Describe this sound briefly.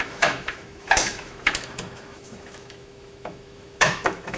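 A number 2 Robertson (square-drive) screwdriver clicks and scrapes on a terminal screw and the metal bar of an electrical sub-panel as a neutral wire is landed on the neutral bar. A few scattered clicks come first.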